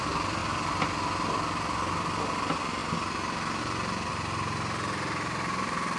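Floor frame machine's hydraulic pump running steadily with a hissing drone, powering the tower's ram as it pulls the damaged rear of a car upward.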